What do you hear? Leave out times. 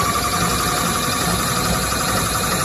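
Milling machine table power feed motor running.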